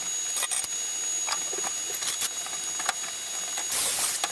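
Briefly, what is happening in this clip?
Angle grinder running against stainless steel pipe, a steady high whine over a gritty crackle.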